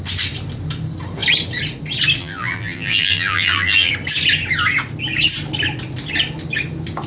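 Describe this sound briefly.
Budgerigars chirping and chattering.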